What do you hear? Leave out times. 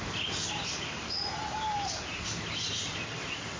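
Birds chirping on and off, with a few short soft calls from foraging hens and a steady low hum underneath.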